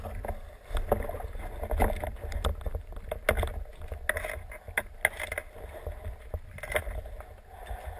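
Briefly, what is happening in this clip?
Water sloshing and rumbling around a speargun-mounted camera just below the surface, with irregular knocks and clicks from the gun being handled.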